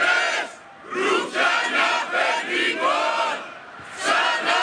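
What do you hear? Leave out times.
A marching crowd of protesters chanting a slogan in unison.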